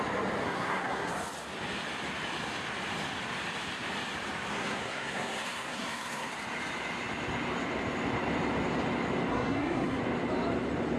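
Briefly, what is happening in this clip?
Empty double-deck car-carrier freight wagons rushing past.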